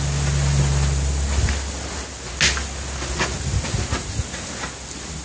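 A single sharp click about two and a half seconds in, followed by a few fainter clicks and taps, over a low hum that fades out about one and a half seconds in.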